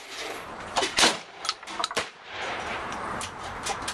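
Shotgun firing buckshot: sharp shots, one just after the start and the loudest a little under a second in, with lighter clicks and clatter between and after.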